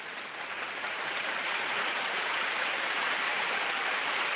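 Crowd applause, starting suddenly and building up over the first couple of seconds to a steady level.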